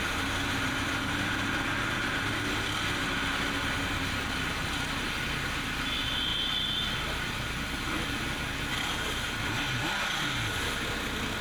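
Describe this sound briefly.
Kawasaki Z750's inline-four engine running at low speed in a group of motorcycles, picked up by a camera mounted on the bike.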